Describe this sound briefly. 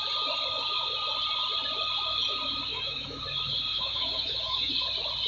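Tractor-driven wheat thresher running steadily under load as wheat sheaves are fed in: a constant high-pitched whine over a dense rattle of straw going through the drum.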